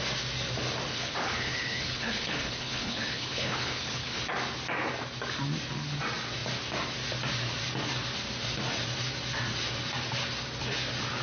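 Metal spoons stirring and scraping in steaming soup in earthenware ttukbaegi pots, with scattered clinks against the pots. The two loudest clinks come about four and a half seconds in. A steady hiss runs beneath.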